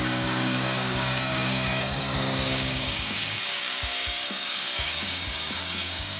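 Portable sawmill's large circular saw blade ripping lengthwise through a log, a steady hissing rasp of the blade cutting wood.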